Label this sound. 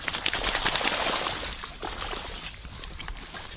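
water splashing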